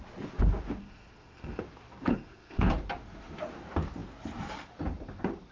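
Irregular footsteps and knocks, the loudest about one second and two and a half seconds in, as someone walks down stairs. Near the end a door is handled and opened.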